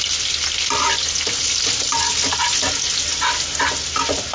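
Steel spatula scraping and stirring a spice mix of ginger and mustard powder in a nonstick kadai, in short repeated strokes. The oil sizzles underneath with a steady frying hiss.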